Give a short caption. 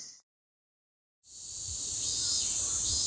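Steady, high-pitched chorus of insects.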